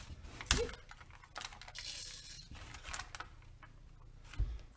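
Freezer paper crinkling and crackling as it is peeled away from the sides of a firm soap loaf, in irregular small clicks. A sharper crackle comes just under a second in, and a dull bump near the end.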